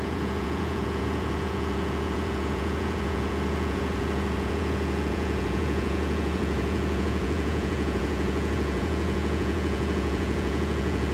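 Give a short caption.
Nippon Sharyo diesel generator set running at a steady speed, a constant low hum with its engine drone.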